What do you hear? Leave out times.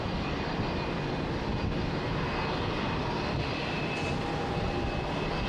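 Twin-engine jet airliner (Boeing 757) engines running steadily with a faint whine as it comes in on approach and lands.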